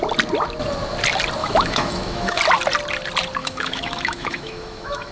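Water splashing and sloshing in a large stainless-steel basin as hands rub and rinse fish, with irregular drips and small splashes.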